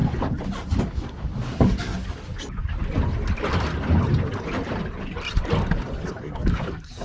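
Small fishing boat drifting in a choppy sea: uneven rumbling of wind and water against the hull, with irregular knocks and thumps from the boat and gear.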